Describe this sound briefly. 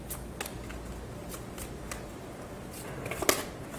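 Tarot deck being shuffled and handled by hand: soft scattered card clicks and flicks.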